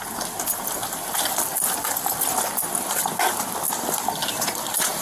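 Footsteps on hard ground while walking, with a run of sharp, irregular clicks and knocks; the loudest comes about three seconds in.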